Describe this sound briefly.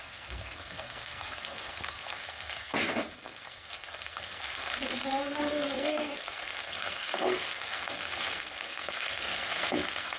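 Green chillies and onion sizzling in hot oil in a steel kadai, a metal spatula scraping and clinking against the pan as they are stirred.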